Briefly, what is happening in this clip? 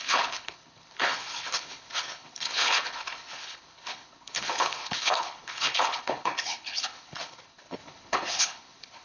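Kitchen knife chopping napa cabbage on a wooden cutting board, in quick runs of strokes with short pauses between them.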